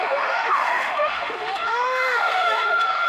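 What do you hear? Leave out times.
Many high-pitched girls' voices calling and shouting over one another, no single word standing out.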